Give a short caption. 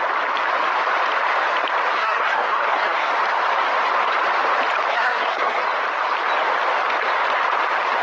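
Shallow stream running over rocks: a steady rush of water flecked with small splashes and gurgles.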